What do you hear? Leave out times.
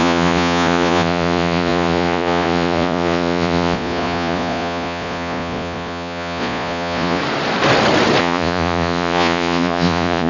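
Sea water lapping and sloshing around rocks, with the splash of kayak paddle strokes.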